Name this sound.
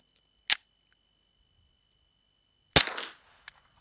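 suppressed pistol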